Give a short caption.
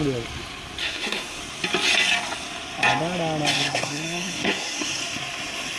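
Onions, tomatoes and spices frying in groundnut oil in a steel pot over a wood fire, sizzling while a ladle stirs them.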